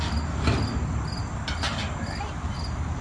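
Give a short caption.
Sheet-steel cabinet back panel being set down and shifted on the cabinet's steel frame: a few light metal knocks.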